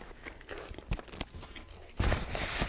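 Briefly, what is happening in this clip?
Close-miked chewing of a mouthful of Burger King Whopper, with wet crunching of the bun and lettuce.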